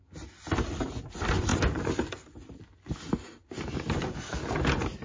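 Handling noise of a metal network switch and its mounting hardware: irregular clicks, knocks and rustling as it is picked up and turned in the hands, with a short break about three seconds in.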